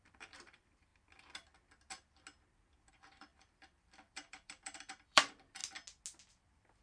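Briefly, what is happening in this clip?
Light metallic clicks and taps from a bolt and wheelie-bar fittings being worked by hand.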